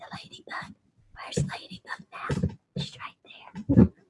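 A woman whispering in short, faint phrases, with one brief louder sound right at the end.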